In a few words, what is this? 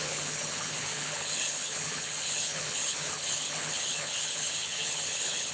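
welding arc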